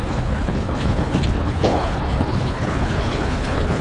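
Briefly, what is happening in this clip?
City street traffic.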